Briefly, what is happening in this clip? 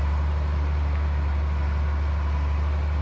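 Komatsu D60P bulldozer's diesel engine running with a steady, unchanging low drone, a faint thin high whine riding above it.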